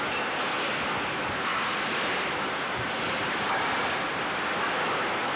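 Steel rolling mill at work: a steady rushing hiss of cooling water spraying onto the rolls and the red-hot bar, over the running machinery.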